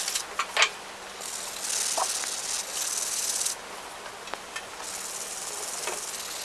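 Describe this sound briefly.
Worn sanding sponge scrubbing back and forth on the painted steel of a John Deere X300 mower deck, sanding off a red paint scuff: a faint scratchy hiss in several stretches, with a few light clicks.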